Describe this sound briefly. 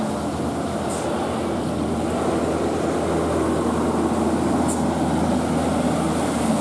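Diesel engine of a loaded Mitsubishi light truck labouring as it climbs past close by, its note rising and falling, with a few brief sharp ticks over it.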